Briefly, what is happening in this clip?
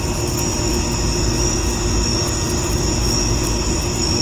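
Steady night-time insect chorus: a high, evenly pulsing trill that never lets up, with a low steady hum underneath.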